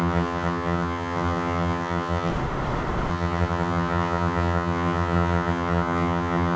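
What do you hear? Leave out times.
Steady road and tyre noise of a car cruising at about 65 mph, heard from inside the cabin.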